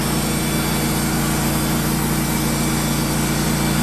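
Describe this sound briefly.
Wood-Mizer LT15GO portable band sawmill running steadily while its band blade cuts through a pine log.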